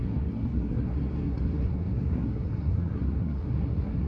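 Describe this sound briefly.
Shinkansen bullet train running at high speed, heard from inside the passenger car: a loud, steady rumble of wheels, track and air.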